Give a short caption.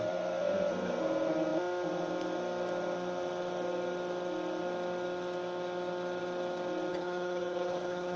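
Stepper motors of a CNC hot-wire foam cutter whining as they drive the wire through a foam block, their pitch changing in steps as the axis speeds change.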